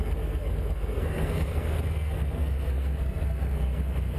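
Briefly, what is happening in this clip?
Extra 300's Lycoming six-cylinder piston engine and propeller running steadily, heard from inside the cockpit.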